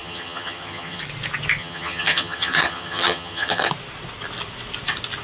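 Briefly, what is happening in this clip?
Cats eating dry kibble from bowls: faint, irregular crunching and clicking as the pieces are chewed.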